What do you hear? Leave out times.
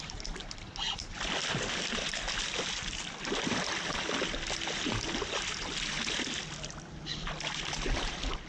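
A hooked salmon splashing and thrashing at the surface in bursts with short pauses.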